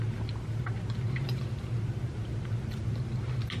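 A person chewing a mouthful of grits and fried egg, with soft wet mouth clicks and one sharper click near the end, over a steady low hum.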